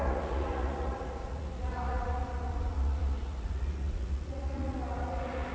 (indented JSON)
{
  "title": "The palace of students, Dnipro, Ukraine - The palace of students - Room 27 [Dnipro]",
  "date": "2017-05-26 15:30:00",
  "latitude": "48.46",
  "longitude": "35.07",
  "altitude": "100",
  "timezone": "Europe/Kiev"
}